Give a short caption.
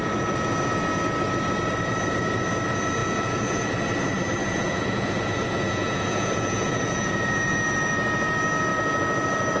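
Helicopter engine and rotor noise heard from inside the cabin in flight: a loud steady rumble under several high, steady whining tones that waver slightly in pitch.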